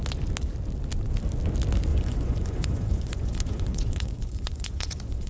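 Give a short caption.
Steady low rumble with many short, sharp clicks and crackles scattered through it.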